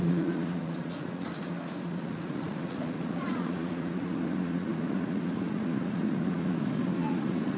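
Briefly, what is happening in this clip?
Nishitetsu city bus engine and running noise heard from inside the passenger cabin: a steady low hum over road noise.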